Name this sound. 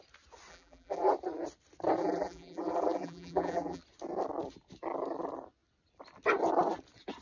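dog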